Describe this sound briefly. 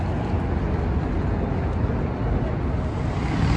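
City traffic noise: a steady hum of passing cars.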